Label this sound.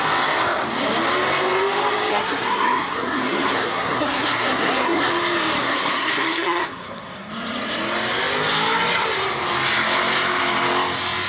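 drift car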